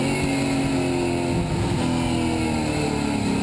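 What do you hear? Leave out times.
Race car engine heard from inside its cabin, running hard the whole time; its revs climb along the straights and drop several times as it slows and comes through the corners.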